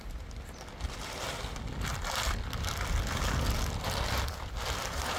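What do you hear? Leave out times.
Rain and wind noise on the microphone, with repeated crinkling rustles.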